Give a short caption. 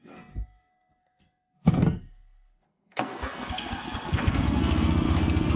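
A few short clicks and knocks.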